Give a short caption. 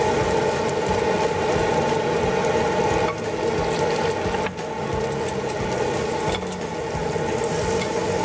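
Butter and slices of bread sizzling as they fry in a frying pan, moved about with metal tongs, over a loud steady mechanical hum.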